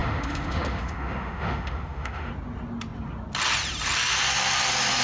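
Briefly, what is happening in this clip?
Corded oscillating multi-tool with a toothed wood blade cutting through a strip of wooden trim.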